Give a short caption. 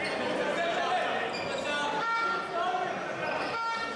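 A handball bouncing and being caught and thrown on a wooden indoor court, with players' voices calling out, in a large sports hall.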